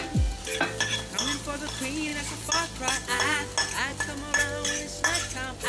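Scrambled eggs being served onto a plate: a utensil clinks, knocks and scrapes against the plate and dishes in a string of sharp clicks.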